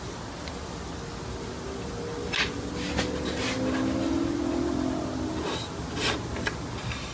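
A small turned wooden piece is set down on a wooden box with a sharp click about two seconds in, then handled and moved along its edge with faint rubbing and a few softer clicks; low room tone between.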